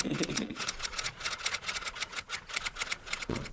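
A man laughing, with a run of rapid, evenly spaced clicks, about eight a second, through most of it.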